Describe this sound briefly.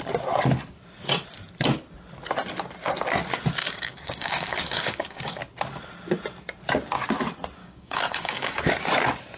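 Handling of cardboard packaging and small bottles: irregular light knocks and paperboard rustling and crinkling as bottles are packed back into a small cardboard box and its flaps are closed.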